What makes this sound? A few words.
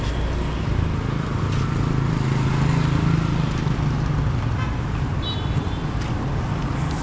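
traffic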